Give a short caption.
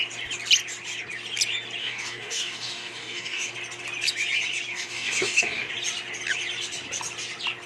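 A colony of Fischer's lovebirds chattering without pause, a dense mass of high chirps and squawks.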